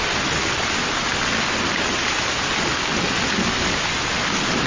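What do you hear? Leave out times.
Thunderstorm: steady rain falling.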